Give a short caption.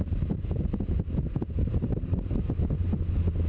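Exhaust note of an Audi TT's 2.0 TFSI turbocharged four-cylinder, heard right at the tailpipe of a 76 mm turboback exhaust with race catalyst and valve-controlled flap while the car drives. It runs rough and dense with the engine pitch shifting around.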